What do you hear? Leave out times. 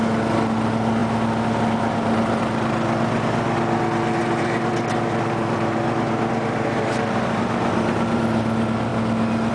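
2007 Husqvarna lawn tractor's 15.5 hp Briggs & Stratton OHV engine running steadily at mowing speed with the cutting deck engaged in heavy grass.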